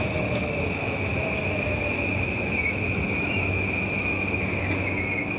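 JR East E235 series Yamanote Line train rolling slowly along the platform: a steady rumble of wheels and running gear under a continuous high-pitched squeal, with a fainter motor whine falling in pitch over the first few seconds.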